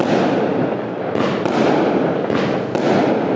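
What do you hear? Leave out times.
Supernova 'Gyrating Genies' firework cake firing shot after shot.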